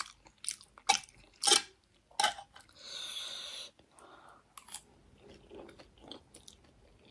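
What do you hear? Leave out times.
A person chewing a mouthful of ramen and buff sausage close to the microphone: crunching and sharp mouth clicks in irregular bursts, with quieter stretches between bites.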